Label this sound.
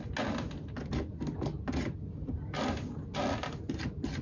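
cat litter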